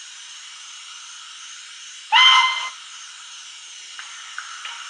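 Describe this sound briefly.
Wheeltappers DCC sound decoders in a pair of Model Rail USA tank model locomotives, playing recorded steam sounds through the models' small speakers. A faint idling hiss with light ticks runs first.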